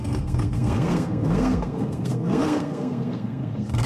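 Chevrolet Corvette C8's V8 engine being revved several times in quick succession, the pitch climbing and dropping back with each blip of the throttle.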